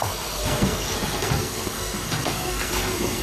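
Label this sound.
knife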